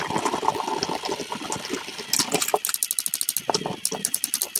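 Battery-powered plastic toy train running along its track with a webcam riding on it: a small motor whirring, then, from a bit under halfway through, a fast even run of clicks, about eight a second, as it rattles along.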